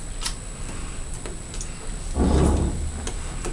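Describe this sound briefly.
Small sounds of a person signing in a small room.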